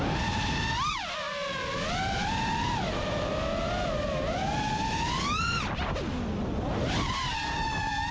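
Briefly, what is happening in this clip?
FPV racing quadcopter's brushless motors whining over a rush of wind. The pitch climbs and falls steeply with each throttle change.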